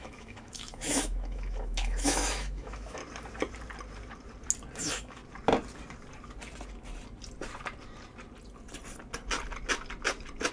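A person eating close to a microphone: wet chewing with small crunches and mouth clicks, and a few louder bites in the first half.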